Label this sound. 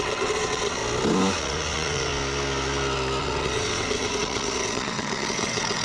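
motorcycle engine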